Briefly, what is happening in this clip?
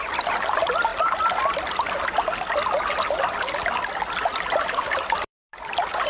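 Shallow stream trickling and gurgling over rocks, a steady babble of running water.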